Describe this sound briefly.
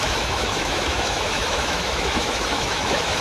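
Shallow creek water rushing steadily over a sandstone rock shelf.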